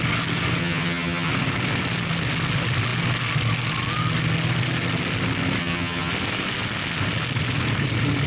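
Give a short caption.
Mazda MX-5 Miata's four-cylinder engine running hard during an autocross run, its pitch shifting a little as the driver works through the cones. Heard from inside the open cockpit, with steady wind and road noise.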